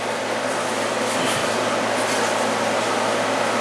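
Steady rushing machine noise with a low hum, like room air conditioning running, with a few faint handling ticks.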